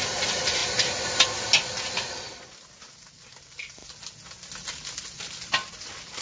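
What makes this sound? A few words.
frying wok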